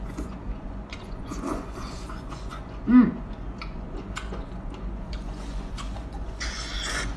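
Close-up eating sounds of octopus tentacle in chili sauce: wet mouth clicks and chewing, with a short pitched sound falling in pitch about two and a half seconds in as the loudest moment, and a hissy slurp near the end.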